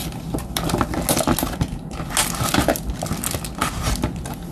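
Stiff clear plastic blister packaging crinkling and crackling as it is flexed and handled, in a string of irregular sharp crackles with a few louder snaps.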